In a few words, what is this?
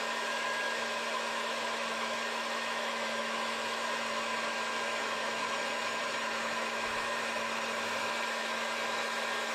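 blower motor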